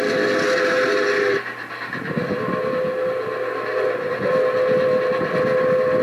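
Toy train whistle blowing long held notes, breaking off about one and a half seconds in and then sounding again, over the clatter of the train running on the track.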